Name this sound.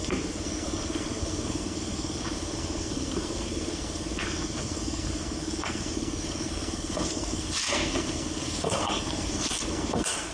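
hand tools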